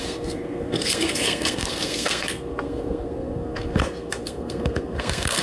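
Hands handling a large diamond painting canvas, its glossy plastic cover film crinkling, with scattered light clicks and taps. The loudest taps come about three and a half seconds in and again near the end.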